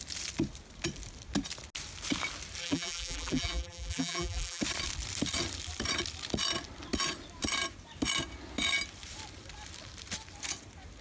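A ribbed steel bar (rebar) jabbed again and again into hard, dry dirt to dig a small pit, about two sharp strikes a second, with loose soil scraping and crumbling between them. The strikes stop about nine seconds in.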